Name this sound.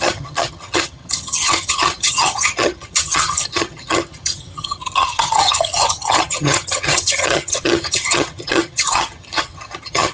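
ice crunching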